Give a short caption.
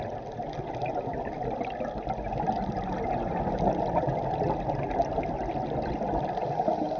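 Steady, muffled underwater water noise, picked up by a camera sealed in its waterproof housing on a scuba dive.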